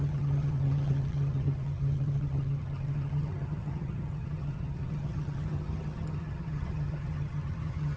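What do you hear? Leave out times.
Maserati GranTurismo engine and exhaust heard from inside the car while cruising.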